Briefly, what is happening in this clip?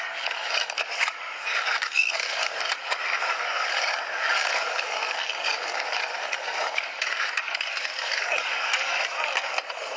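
Skateboard wheels rolling over concrete with scattered clicks and knocks from cracks and the board. It is heard tinny and thin through a camcorder's small playback speaker.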